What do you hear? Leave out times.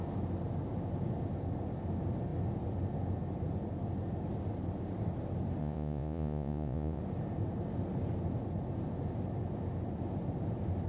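Scania R500 truck cruising at motorway speed, heard from inside the cab: a steady low drone of engine, tyres and wind.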